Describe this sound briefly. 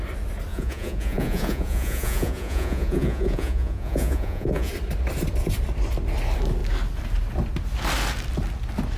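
Hands handling an inflatable Canada goose decoy: irregular scratchy rubbing against its body and neck, with small knocks and clicks as the neck is bent and moved.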